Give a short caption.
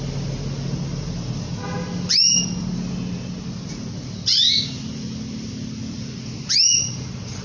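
Female domestic canary calling to a male.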